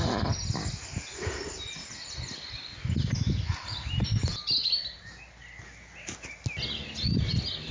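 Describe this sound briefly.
Outdoor ambience of songbirds chirping, over intermittent low rumbling thumps on the microphone.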